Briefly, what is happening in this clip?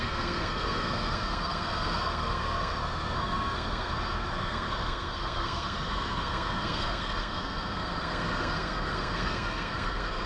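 Sodi rental go-kart engine running at racing speed under a camera mounted on the kart, with steady wind and track noise.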